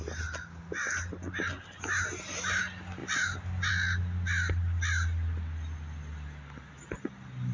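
A crow cawing over and over, about two caws a second, falling silent about two-thirds of the way through. Wind rumbles on the microphone underneath.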